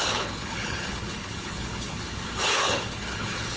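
A man breathing out sharply twice, about two and a half seconds apart, from the effort of single-leg pistol squats. Between breaths there is only a faint room hum.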